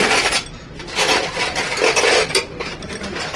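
Metal clinking and scraping of tools and parts being handled on a diesel engine's cylinder head, in about four short spells.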